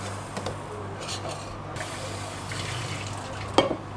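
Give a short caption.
Liquid being poured and a plastic bag of iced drink handled and rustled on a steel counter, with a dozen or so sharp knocks of containers set down. A steady low hum runs underneath.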